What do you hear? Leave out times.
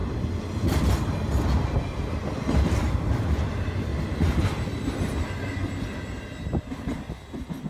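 BNSF intermodal freight cars rolling past close by.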